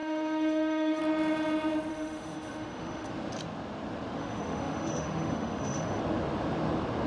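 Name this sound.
train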